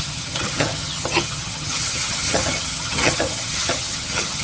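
Curry sizzling in hot oil in a pan while it is stirred with a ladle, with a handful of short sharp clinks and scrapes of the ladle against the pan.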